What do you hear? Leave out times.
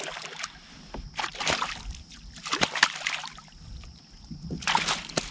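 Water splashing and sloshing in irregular bursts beside a kayak as a hooked bass is played to the boat and netted. A faint steady high tone runs underneath.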